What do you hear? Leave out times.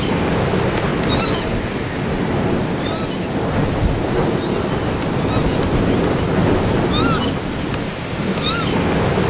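Northern lapwings calling again and again.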